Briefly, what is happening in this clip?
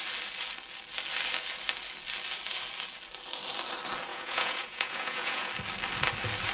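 Potato slices sizzling in hot frying oil.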